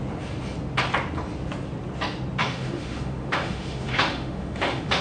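Chalk writing on a blackboard: about a dozen short, irregular scratches and taps as the strokes of an equation are written.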